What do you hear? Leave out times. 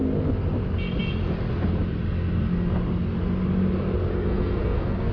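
Yamaha NMAX scooter's engine and CVT running under way, the engine note rising and falling with the throttle, over wind and road noise.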